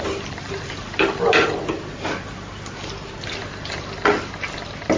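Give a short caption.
Wooden spatula stirring diced ash gourd and curd in an earthenware clay pan, scraping irregularly against the pot.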